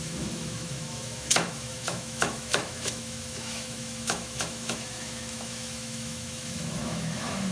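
Chef's knife chopping a red onion on a plastic cutting board: about eight sharp knocks of the blade on the board in two quick runs, over a steady low hum.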